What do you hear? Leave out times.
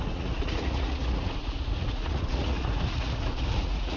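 Mountain bike riding fast over a wet trail: continuous tyre rumble and rattling of the bike over rough ground, with wind buffeting the action-camera microphone.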